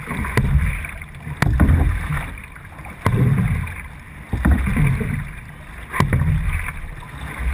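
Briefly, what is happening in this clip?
C1 sprint canoe being paddled hard, heard close up from the boat.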